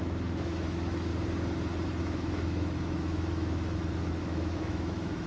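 Speedboat outboard motor running steadily at speed, with the rush of water churning in its wake.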